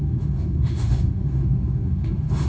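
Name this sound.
handling noise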